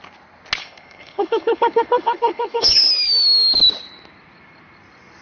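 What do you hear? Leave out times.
Small ground firework going off.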